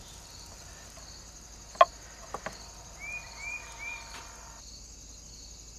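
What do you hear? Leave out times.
Insects chirping steadily, with short chirps from a bird a few times.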